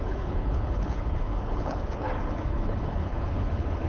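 City street traffic: a steady low rumble of passing vehicles, with short car horn toots a few times.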